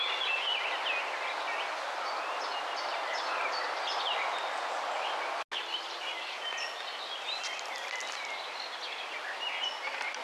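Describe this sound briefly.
Outdoor ambience of small songbirds chirping and twittering over a steady background hiss.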